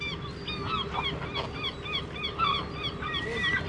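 Many seagulls calling at once: a constant overlap of short cries that fall in pitch, which sound incredibly noisy.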